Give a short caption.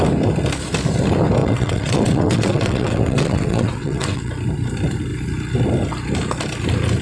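Motorcycle riding along a bumpy dirt track: a steady low engine hum under wind and road rumble, with scattered knocks from the rough ground.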